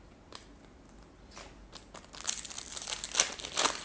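Foil wrapper of a Cardfight!! Vanguard booster pack crinkling and tearing open by hand, starting about two seconds in after a few light handling clicks.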